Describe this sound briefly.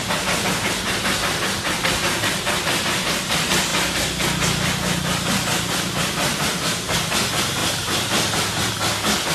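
Darjeeling Himalayan Railway narrow-gauge steam locomotive working hard with a heavy three-coach train on the climb.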